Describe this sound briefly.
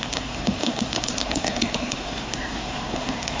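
Number wheels of an Abus 3406C combination cable lock clicking as they are turned one position at a time under tension while the combination is decoded by feel. Light, irregular clicks come in loose clusters.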